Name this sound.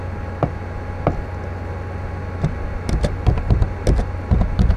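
keyboard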